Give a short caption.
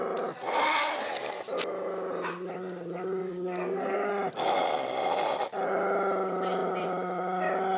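Miniature pinscher growling in a string of long, steady growls with the doll in its mouth, each broken by a short pause for breath. This is a warning growl of a dog guarding its toy against being taken.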